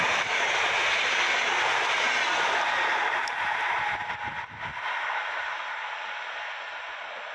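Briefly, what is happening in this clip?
RENFE UT-470 electric multiple unit approaching and passing.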